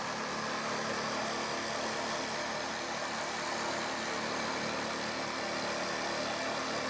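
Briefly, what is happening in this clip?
Milwaukee M18 Hackzall reciprocating saw, mounted under a table as a scroll saw, running steadily while its blade cuts a curve through a thin white board.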